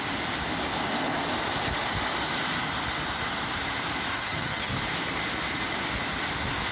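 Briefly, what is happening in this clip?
Dustless (wet abrasive) blasting nozzle running continuously against rusty steel: a loud, steady hiss of compressed air, water and abrasive with a thin steady whistle in it. It swells briefly a few times as the nozzle moves across the metal.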